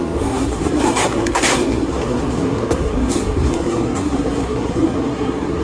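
Pen writing an autograph on paper held right against a phone's microphone: a steady rubbing with a few short, sharper scratches in the first half.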